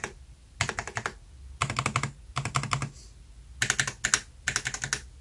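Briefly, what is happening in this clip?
Stabilized long keys on a hand-wired split mechanical keyboard in an acrylic case, fitted with ZealPC transparent stabilizers, pressed and released again and again. They make short groups of sharp clacks with brief pauses between, as the stabilizers are tested.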